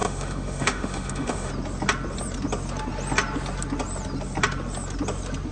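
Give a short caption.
Starter motor cranking a Cessna 401's six-cylinder Continental engine with its spark plugs out, a steady whirring hum.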